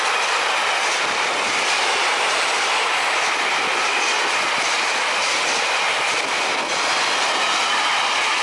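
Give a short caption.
Intermodal freight train of truck trailers on pocket wagons rolling past at speed: a steady loud rush of wheels on rail with a rattle of wheels over rail joints and faint wavering wheel squeal.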